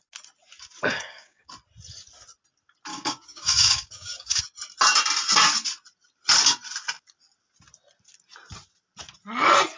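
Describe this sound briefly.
Stainless steel plates, bowls and a spoon clinking and scraping as people eat a meal by hand, with some chewing.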